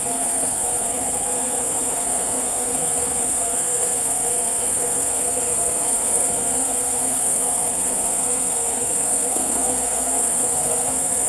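Steady, high-pitched chorus of forest insects droning without a break, with a lower steady hum beneath it.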